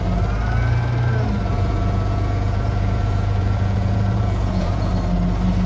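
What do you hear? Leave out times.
Front-loader garbage truck's diesel engine revving to drive its hydraulics as the front arms lift the fork-mounted can up over the cab, with a whine that rises and falls as the arms move. A couple of sharp clunks from the lift.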